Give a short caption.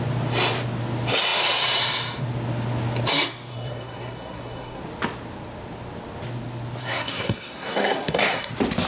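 Several short breathy sniffs and one longer exhale, like a sigh, over a steady low room hum.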